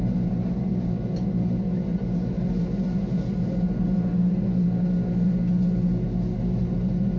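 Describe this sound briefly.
Wengernalpbahn electric rack-railway train running, heard from inside the carriage: a steady hum from its drive over a low rumble.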